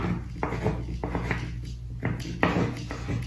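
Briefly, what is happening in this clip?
Pen drawing hearts on paper clipped to a clipboard.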